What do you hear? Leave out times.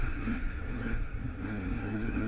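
Enduro dirt bike engine under way on a trail, the revs rising and falling with the throttle.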